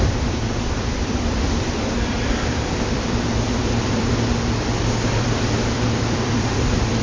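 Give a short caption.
SEPTA Silverliner electric commuter train pulling away along the track, heard as a steady rushing noise with a low hum underneath.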